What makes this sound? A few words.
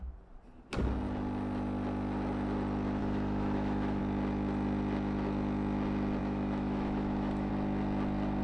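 espresso machine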